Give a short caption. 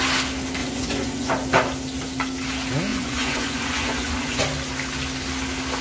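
Krupuk mawar (rose crackers) frying in hot oil in a large steel wok, a steady sizzle, with a metal scoop knocking and scraping against the wok now and then. A steady hum runs underneath.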